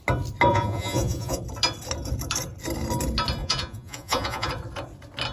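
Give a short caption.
Metal truck-camper tie-down hardware being handled and fitted: scattered clanks and clicks as a square tie-down bar slides into a frame-mounted receiver and turnbuckles and hooks are hung.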